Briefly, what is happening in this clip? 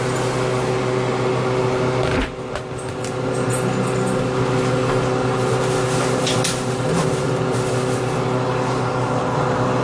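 A steady hum from a kitchen appliance motor or fan, holding several steady tones, with a few sharp clinks of cookware over it.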